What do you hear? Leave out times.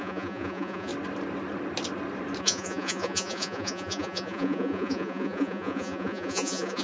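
Close-up eating sounds: Kyochon Honey Combo fried chicken being bitten and chewed.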